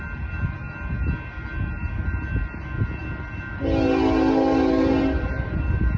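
Railroad crossing bells ringing steadily while the approaching Union Pacific GE ES44AC locomotive sounds one loud horn blast, a chord of about a second and a half, just past the middle, over a low rumble.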